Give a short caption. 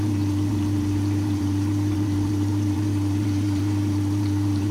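Electriq EQDWTTGF tabletop dishwasher running its wash.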